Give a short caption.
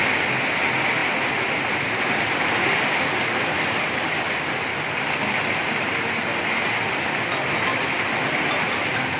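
Heavy rain pouring onto a wet road, a steady dense hiss of drops splashing on the water-covered surface.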